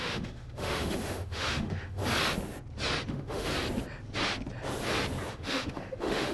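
Two people blowing up rubber balloons by mouth: repeated sharp gasping inhales and forceful puffs of breath into the balloons, roughly one a second.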